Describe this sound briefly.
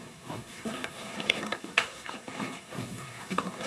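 A thin wooden rolling pin rolling and rubbing over floured dough on a wooden tabletop, with irregular knocks and taps of the pin on the board.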